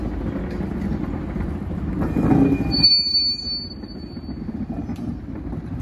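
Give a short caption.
Sorefame stainless-steel passenger coaches rolling slowly over yard tracks.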